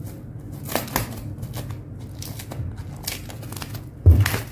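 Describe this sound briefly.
Clear plastic shrink-wrap being peeled and torn off a small stretched canvas.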